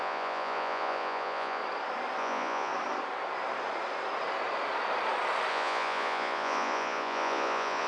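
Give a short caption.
City street traffic heard from a car creeping along in slow traffic: a steady noise of engines and tyres, with a thin high whine that shifts in pitch a few times.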